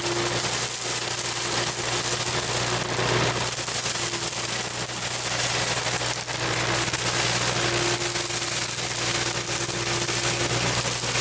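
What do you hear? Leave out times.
Hydraulic flail mower (Raptor EX-30, 20-blade rotor) on a Yanmar ViO35 mini excavator, cutting and mulching tall grass and weeds: a dense hiss of the spinning flail shaft through the vegetation over the excavator's diesel engine running at a steady pitch.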